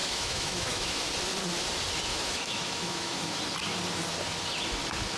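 American black bear making low, soft moans, with two sharp clacks about three and a half seconds in and a second later, over a steady buzz of insects. These sounds are the signs of a nervous bear.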